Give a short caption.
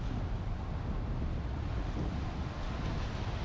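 Rough, choppy ocean surf washing and breaking against a concrete seawall, under strong wind buffeting the microphone with a steady low rumble.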